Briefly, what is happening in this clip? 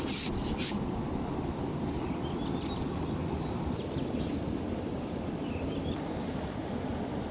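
Steady low outdoor rushing background.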